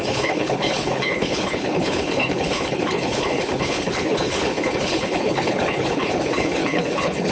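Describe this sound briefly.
Temple aarti percussion: brass bells clanging in a fast, even rhythm, with a continuous metallic clatter.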